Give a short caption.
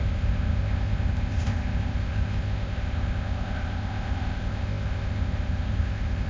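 Peterbilt front-loader garbage truck's natural-gas engine idling steadily, the Maxon front arms worked by hydraulics at idle with no revving.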